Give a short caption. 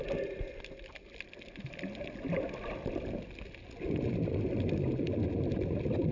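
Muffled water noise picked up through an underwater camera housing: sloshing and gurgling as the camera moves at and below the surface, with scattered sharp clicks.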